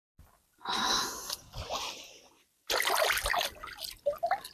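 Water splashing and dribbling as a gutted fish is rinsed by hand in shallow seawater, in a few short bursts with pauses between, the busiest splashing about three seconds in.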